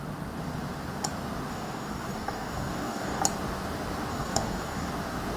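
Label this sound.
computer mouse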